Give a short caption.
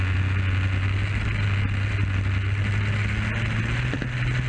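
Onboard sound of a superkart's two-stroke engine being run in at speed, its note climbing and dropping several times as the kart accelerates and slows through the corners, with wind rushing past the camera.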